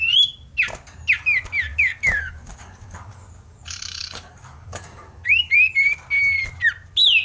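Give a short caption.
Common iora (cipoh) singing.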